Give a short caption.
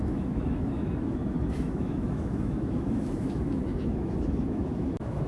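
Steady low rumble of an airliner's engines and airflow heard inside the passenger cabin.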